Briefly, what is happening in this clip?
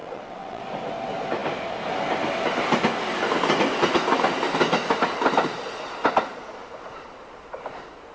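A local electric train on the Chuo Main Line passing by, its wheels clacking over the rail joints.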